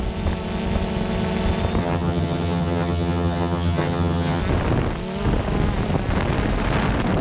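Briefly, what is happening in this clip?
DJI Phantom 2 quadcopter's four motors and propellers buzzing in flight, heard from the camera on the drone, with wind buffeting the microphone.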